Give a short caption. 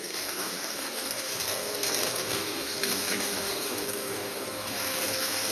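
Upright vacuum cleaner running on carpet and picking up scattered debris: a steady motor hum with frequent clicks and crackles as bits rattle up through it.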